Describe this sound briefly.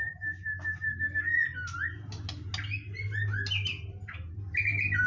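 White-rumped shama (murai batu) singing.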